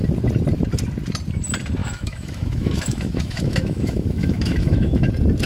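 Horse-drawn riding plow rattling and clanking steadily as a team of draft horses pulls it through the soil, with scattered sharp metallic clicks.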